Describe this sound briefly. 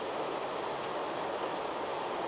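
Steady rushing noise on the flight deck of an Airbus A330-300 in flight, the even hiss of air streaming past the cockpit and its ventilation.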